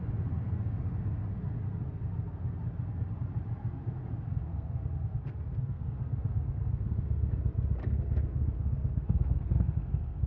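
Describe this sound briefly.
Harley-Davidson Sportster's V-twin engine running as the motorcycle is ridden in city traffic.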